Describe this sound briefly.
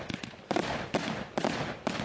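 Aerial fireworks going off in a dense, unbroken barrage.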